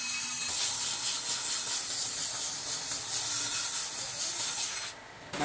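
A brake rotor spinning on a brake lathe while its face is resurfaced, giving a steady scraping hiss that turns broader about half a second in. The hiss drops away briefly near the end.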